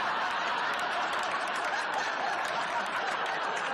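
Sitcom studio audience applauding and laughing, a loud, steady wash of clapping.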